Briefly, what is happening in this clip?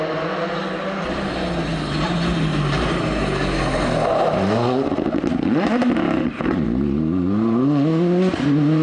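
Rally car engines revving hard, pitch climbing and dropping over and over as the cars go up and down through the gears.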